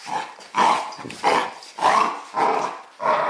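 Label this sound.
dog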